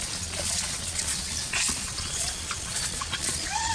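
A steady low background rumble with scattered soft clicks and a few short, faint bird calls, one rising then falling, near the end.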